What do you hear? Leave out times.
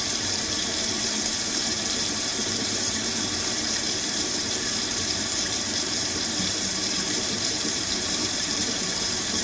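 Water running steadily from a kitchen sink faucet into the basin, an even rushing hiss that does not change.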